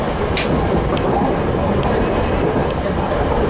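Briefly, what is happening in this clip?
Sangi Railway 751 series electric train running, heard from inside the driver's cab: a steady rumble of wheels on the track with scattered sharp clicks.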